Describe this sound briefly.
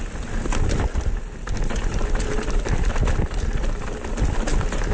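Mountain bike riding down a rocky, leaf-strewn trail: wind buffets the camera microphone in a steady low rumble, while the tyres hitting rocks and the bike rattling over the bumps make frequent sharp clicks and knocks.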